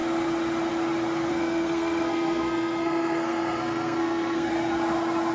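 Ridgid wet/dry shop vac running steadily, a constant motor hum over an even rush of air, pulling suction through a Dustopper Pro cyclone separator and its hose. The separator restricts the flow to about 250 CFM.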